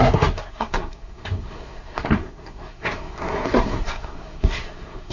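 A string of separate knocks and clunks inside a travel trailer: footsteps on the floor and bumps of the bathroom door and fittings as someone moves through. The sharpest knock comes right at the start, with others scattered a second or so apart.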